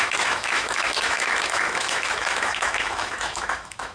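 An audience applauding with many hands clapping, dying away about three and a half seconds in.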